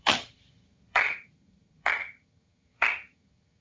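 A slow handclap: five single claps about a second apart, given as mock applause.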